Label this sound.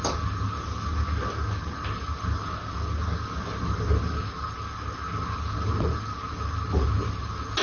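washing machine controls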